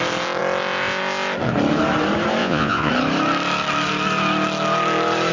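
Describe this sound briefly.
Pickup truck doing donuts, its engine revving up and falling back again and again as the rear tires spin and squeal.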